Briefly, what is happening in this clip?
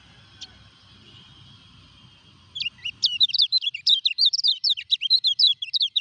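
Caged white-eye (kecial kuning) in moult, singing one fast, high twittering phrase of quick sweeping notes.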